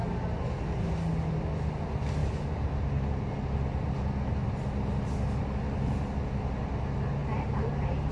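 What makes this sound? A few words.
bus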